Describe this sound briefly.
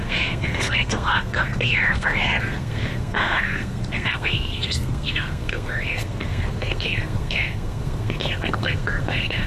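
A woman whispering steadily, over a low steady hum.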